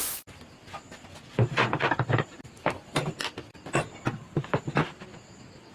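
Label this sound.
angle grinder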